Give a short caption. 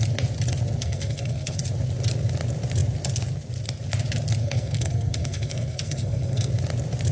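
Wood fire burning in an open fireplace.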